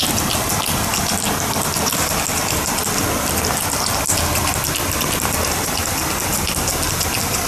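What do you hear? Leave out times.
A cat eating soft flaked tuna from a plate: faint, irregular wet chewing and lapping clicks, with a few sharper clicks now and then.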